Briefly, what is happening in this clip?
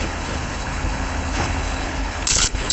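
Milwaukee M12 cordless 3/8-inch ratchet running with a steady high whine, backing out T25 Torx screws from a plastic airbox lid.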